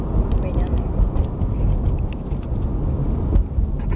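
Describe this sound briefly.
Steady low rumble of road noise inside a car driving in city traffic.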